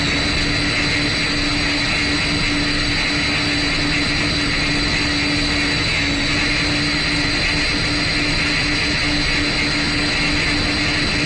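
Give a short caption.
Motors and propellers of a 10-inch FPV drone in flight: a steady hum with a high whine over hiss.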